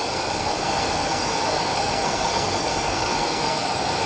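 Hair dryer running steadily, a constant rush of air with a steady whine in it, blowing back the partridge hackle fibres on a fly.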